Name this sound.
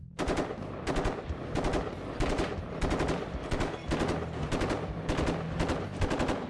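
rifle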